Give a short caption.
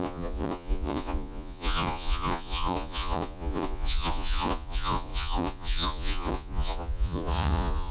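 Ice coated in matcha powder being bitten and chewed right at a clip-on microphone: a dense, irregular run of crisp crunches.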